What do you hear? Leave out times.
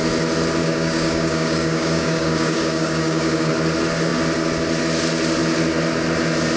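Motorboat engine running steadily at cruising speed as the boat crosses open sea, with water rushing past the hull and spray from the wake.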